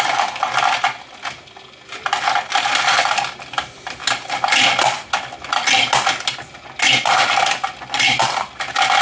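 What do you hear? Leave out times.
3D-printed 9mm bullet feeder running.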